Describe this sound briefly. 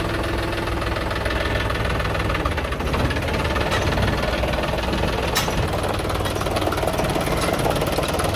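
John Deere 5050E tractor's three-cylinder diesel engine running loud and close as the tractor pulls away.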